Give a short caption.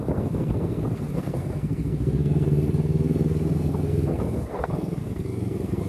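Kawasaki Versys 250 parallel-twin engine running under way at low speed, its note rising and falling as the throttle opens and closes.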